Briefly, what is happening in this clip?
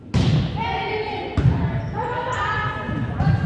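Volleyball rally in a gym: sharp ball hits and many girls' voices calling and shouting, echoing in the hall, ending in cheering as the players gather after the point.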